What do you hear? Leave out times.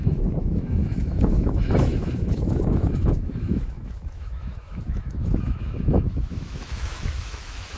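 Wind buffeting the microphone in a heavy rumble, with footfalls coming through it, while walking outdoors.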